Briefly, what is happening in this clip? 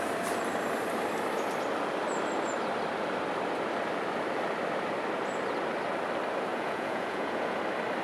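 Plastic tool case being opened.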